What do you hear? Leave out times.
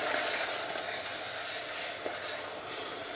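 Hot milk-and-sugar syrup being poured gradually into a pot of butter-toasted semolina and flour, sizzling as it meets the hot mixture. The sizzle is loudest as the pouring starts and slowly dies down, with a faint tick or two of the wooden spatula.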